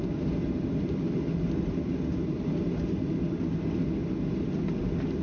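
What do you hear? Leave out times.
Steady low rumble inside the cabin of a Boeing 737-700 taxiing after landing, its CFM56 engines at idle, heard from a seat behind the wing.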